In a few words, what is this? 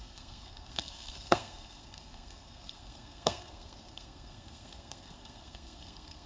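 impact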